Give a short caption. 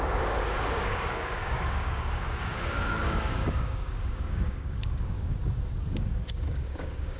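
Steady low wind rumble on the microphone while moving along a road.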